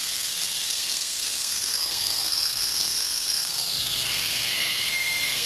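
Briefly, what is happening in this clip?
Steady, loud hiss of steam from an 1875 Baldwin 4-4-0 steam locomotive.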